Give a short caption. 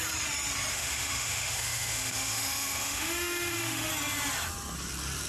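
Small electric motors of RC excavators whining steadily as the booms and buckets move. The pitch shifts a few times as the motors start, stop and change load.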